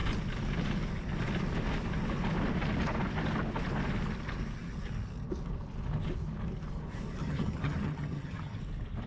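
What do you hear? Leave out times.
Wind buffeting the microphone over a mountain bike's knobby tyres rolling on a dirt trail, with scattered knocks and rattles from the bike as it rides over bumps.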